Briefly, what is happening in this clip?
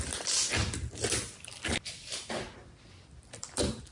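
Hands kneading and squeezing a large mass of glossy slime, making irregular sticky clicks, pops and crackles.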